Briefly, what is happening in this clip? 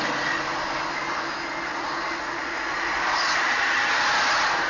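A car driving along: a steady loud rush of tyre and engine noise.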